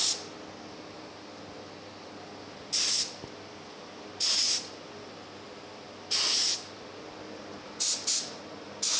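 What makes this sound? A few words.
spray gun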